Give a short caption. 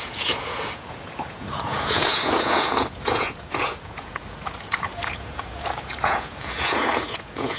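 A person eating tteokbokki up close: wet slurping of saucy rice cakes and noodles and chewing with the mouth.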